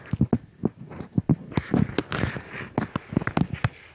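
A quick, irregular series of sharp knocks and crunches, some with a dull thud, that stops shortly before the end.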